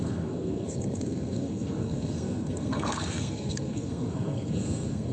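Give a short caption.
Water dripping and trickling off a gill net as it is pulled hand over hand out of the lake into a wooden canoe, over a steady low rumble.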